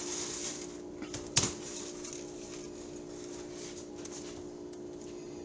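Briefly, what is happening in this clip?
Coarse kosher salt crunching and rustling as salmon fillets are pressed into it in a plastic tray, with scattered sharp clicks and taps.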